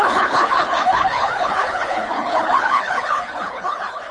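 Audience laughter: many people chuckling at once, slowly fading out near the end.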